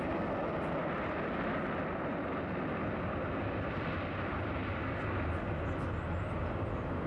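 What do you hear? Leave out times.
Boeing 737-800's CFM56 jet engines running steadily as the airliner rolls along the runway, a continuous even jet rumble and hiss.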